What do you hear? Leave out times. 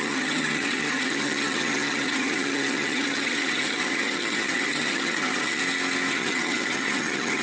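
Kawasaki Brute Force 750i ATV's V-twin engine running at a steady speed: a faint, even drone that holds nearly the same pitch throughout.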